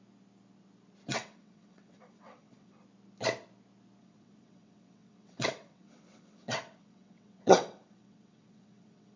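Dog barking: five single, short barks a second or two apart, the last one the loudest.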